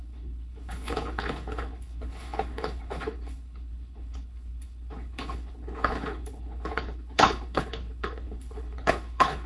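Plastic toy packaging crinkling and rustling as it is handled, with irregular clicks and taps and a few sharper ones in the second half.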